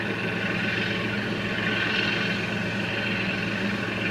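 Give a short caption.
Steady engine drone with a hiss over it, unchanging in level.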